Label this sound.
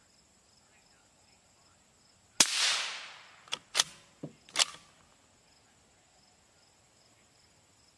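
rifle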